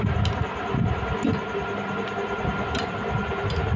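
A handful of sharp clicks and soft knocks as large steel tailor's shears and a marking pencil are handled and laid down on cloth over a table.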